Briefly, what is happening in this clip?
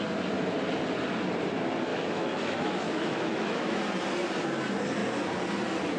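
A pack of 410 sprint cars' methanol-burning V8 engines running around a dirt oval, a steady loud roar with engine notes that rise and fall as the cars circle and pass.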